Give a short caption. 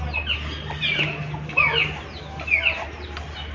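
Red junglefowl calling in their aviary.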